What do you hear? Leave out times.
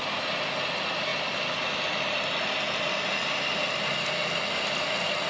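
Metal lathe running under load, its tool taking a heavy roughing cut along the outside of a steam pump cylinder liner, a steady cutting noise with a few held whining tones. The sound changes abruptly a few times.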